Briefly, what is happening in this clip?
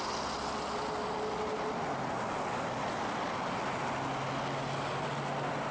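Steady road traffic on a busy city avenue: cars, buses and trolleybuses passing, with a continuous rush of tyre and engine noise.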